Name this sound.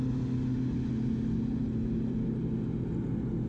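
boat motor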